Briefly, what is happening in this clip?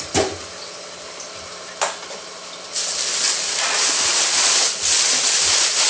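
Packing material being handled and pulled from a cardboard box: a few light knocks.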